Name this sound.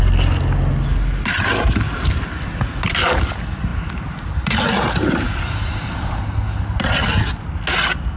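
ladle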